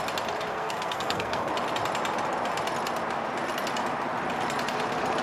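Steady, rapid mechanical rattling, many ticks a second over a broad hiss.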